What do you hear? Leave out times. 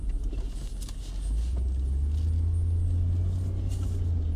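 Car driving, heard from inside the cabin.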